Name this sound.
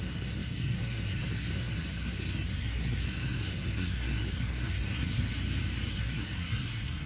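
engine rumble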